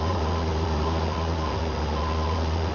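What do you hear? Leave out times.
Steady drone of a Cessna 172N's four-cylinder Lycoming piston engine and propeller in cruise, heard inside the cabin.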